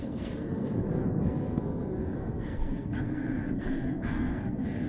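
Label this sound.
breathing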